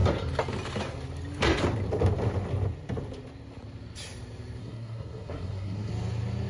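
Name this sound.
garbage truck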